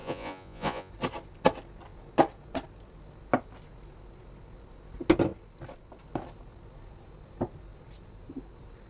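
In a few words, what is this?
knife chopping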